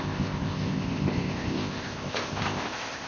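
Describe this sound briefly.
Sea wash and wind on the open deck of a sportfishing boat, with wind buffeting the microphone, and a few faint knocks.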